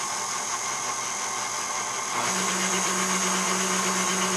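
KitchenAid Artisan stand mixer running at slow speed, its motor humming steadily as the dough hook stirs the liquid bread mixture in the steel bowl. A lower steady hum joins about halfway through, and the sound cuts off abruptly near the end.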